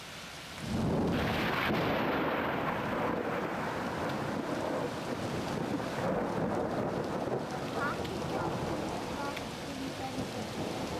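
A loud thunderclap about a second in, its rumble dying away slowly, over heavy rain and hail falling steadily.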